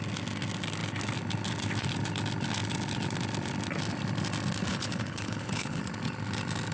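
Wood campfire crackling steadily with many small clicks, and two sharper pops about one and a half and three and a half seconds in.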